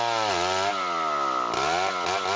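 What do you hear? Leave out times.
Two-stroke chainsaw running at high revs while sawing a large hardwood log.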